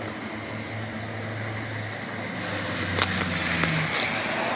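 A motor vehicle engine running steadily with a low hum, its pitch rising briefly near the end. A few light clicks sound about three seconds in.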